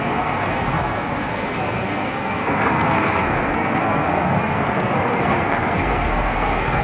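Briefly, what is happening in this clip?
Steady vehicle and engine noise that changes abruptly at cuts between shots.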